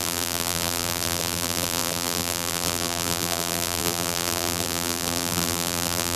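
Waterfall: water pouring down and splashing, a loud, steady rushing noise.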